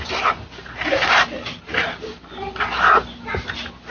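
A spoon stirring and folding a thick, sticky pastillas dough of condensed milk, powdered milk and crushed cookies-and-cream biscuits in a plastic bowl. It makes a series of short, irregular wet scraping and squishing sounds.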